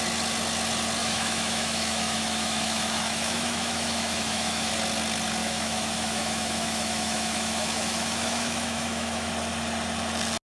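Rayco RG74 stump grinder running steadily as its cutter wheel grinds into a tree stump, throwing wood chips. The sound cuts off abruptly about ten seconds in.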